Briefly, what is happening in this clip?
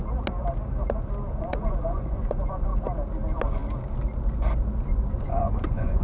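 Inside a moving car.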